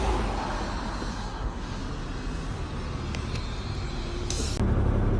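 A city bus running, heard as a steady low engine rumble, with a short hiss of air about three-quarters of the way through. After the hiss the rumble grows louder.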